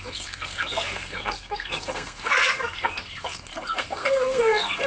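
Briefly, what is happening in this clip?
A flock of chickens clucking as they feed, amid many small ticks.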